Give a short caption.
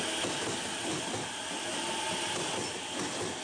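JR East E233 series 6000 electric commuter train running past a station platform, its wheels clattering on the rails, with a few held tones over the noise until the last car goes by.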